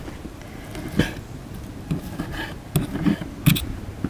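Fork and knife scraping and tapping against a wooden cutting board in a series of short, irregular strokes while shredding cooked chicken.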